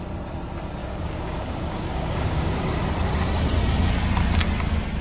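Car running, a low rumble that grows steadily louder, with a couple of faint clicks near the end.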